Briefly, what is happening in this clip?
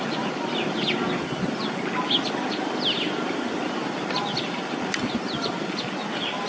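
Birds chirping in the background, short high chirps scattered throughout, over steady low outdoor noise.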